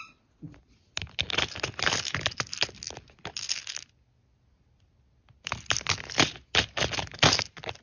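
Small clear plastic storage boxes clattering and clicking as they are handled and lifted out of their tray, with the small resin charms inside rattling. The clatter comes in two bursts of a few seconds each, with a pause between them.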